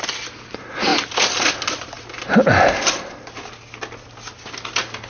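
Paper being handled, rustling and crinkling in short bursts for about a second and a half. About two and a half seconds in there is a brief vocal sound, and then fainter rustles.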